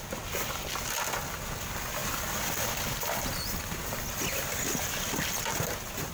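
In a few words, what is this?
wheelbarrow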